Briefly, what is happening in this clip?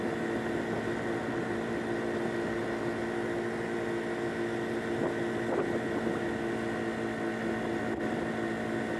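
A Honda Giorno 49cc scooter's four-stroke single-cylinder engine running at a steady cruising speed, an even hum that holds one pitch throughout.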